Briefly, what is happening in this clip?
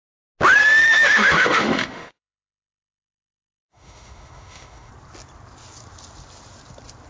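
Horse neighing.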